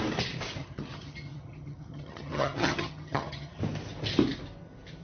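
Utility knife slicing through packing tape on a cardboard box, then the box being turned on a table with a few scrapes and knocks around the middle.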